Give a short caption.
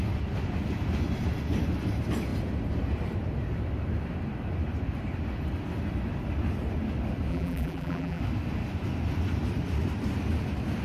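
Freight train cars of tank cars and covered hoppers rolling slowly past, a steady rumble of steel wheels on the rails.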